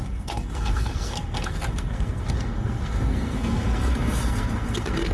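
A few soft mouth clicks and smacks from eating a chicken wing and sucking sauce off the fingers, over a low steady rumble; two of the clicks fall close together near the end.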